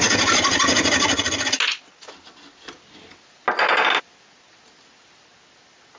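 Hand file rasping in quick strokes on a small metal piece clamped in a bench vise for about two seconds, then one more short scrape about three and a half seconds in.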